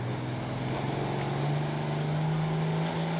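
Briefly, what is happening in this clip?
Super farm class pulling tractor's turbocharged diesel engine at full power under load from the sled.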